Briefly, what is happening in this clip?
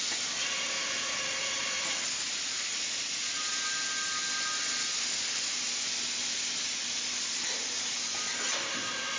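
Hightex hot air welding machine running while seaming PVC fabric: a steady, loud hiss of hot air from the welding nozzle. Under it is a steady motor whine that drops out and comes back several times.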